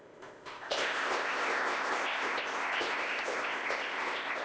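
Audience applauding, breaking out about a second in after a short hush and then holding steady as a dense clatter of many hands.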